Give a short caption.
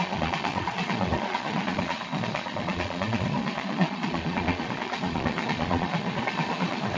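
Passenger express coach running at speed, heard at an open doorway.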